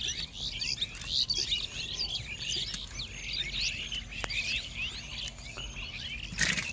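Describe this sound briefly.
A dense chorus of birds chirping, with many short high calls.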